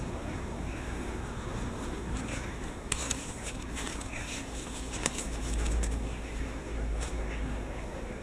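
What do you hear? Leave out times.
Fig leaves rustling and a few sharp clicks of handling as ripe figs are reached for and picked from the tree, over a faint low rumble.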